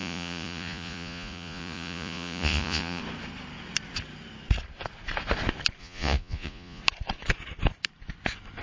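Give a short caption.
ATV engine running on a bumpy dirt trail, its note rising and falling with the throttle, with a couple of sharp knocks from bumps.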